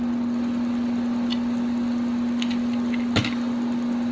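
Steady low hum with a few faint ticks, and one sharp knock about three and a half seconds in as a plastic bottle is set down on the desk.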